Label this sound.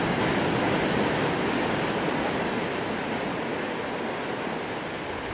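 sea waves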